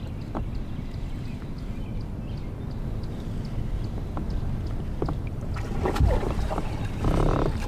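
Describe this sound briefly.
Water splashing beside a sit-on-top fishing kayak as a landing net is dipped in and a fish is brought aboard, with scattered clicks and knocks of gear against the plastic hull.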